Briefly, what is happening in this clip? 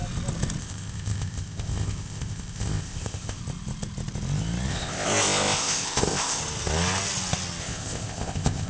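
Trials motorcycle engines ticking over with a steady low rumble. Short throttle blips rise sharply in pitch several times.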